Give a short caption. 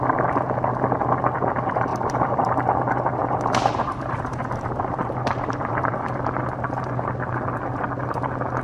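A pot of stew bubbling steadily at a simmer, with a wood fire giving a few sharp crackles scattered through, over a steady low hum.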